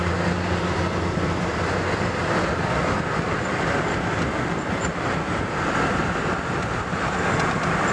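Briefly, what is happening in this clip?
A car driving along a winding road, heard from inside the moving car: steady tyre, wind and engine noise.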